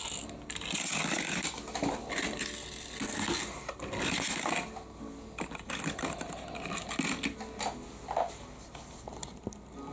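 Die-cast pullback toy car being handled and pushed along a plastic toy road mat: its wheels and metal body make short scraping rolls and a scatter of sharp clicks and knocks, which thin out toward the end.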